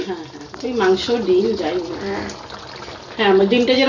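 A person's voice talking, with a short quieter pause a little before the end.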